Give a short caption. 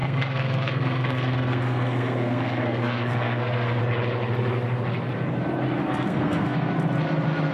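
Spitfire and Hurricane fighters' V12 piston engines droning steadily in a flypast.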